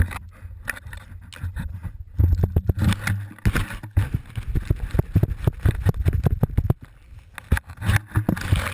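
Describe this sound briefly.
Water churning and splashing around a GoPro Hero2 in its waterproof housing as a dog swims with the camera's stick in its mouth and carries it up the bank.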